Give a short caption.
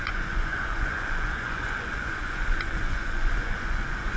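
Bicycle rolling over paving stones: a steady muffled rumble of tyres and riding noise, with a few light clicks.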